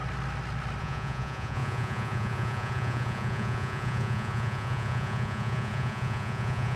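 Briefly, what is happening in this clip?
John Deere 210LE loader's diesel engine running steadily, with no revving, its low hum changing tone slightly a couple of times.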